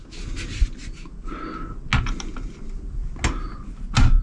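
Light metal clicks and taps of a socket and extension being handled and fitted onto a cylinder nut on a motorcycle engine, with a sharper metal clank about four seconds in.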